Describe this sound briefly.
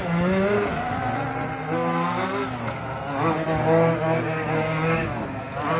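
Several 1/5-scale petrol RC trucks, a Losi 5ive among them, with small two-stroke engines revving up and down over one another as they race around a dirt track, their pitch rising and falling repeatedly through corners and straights.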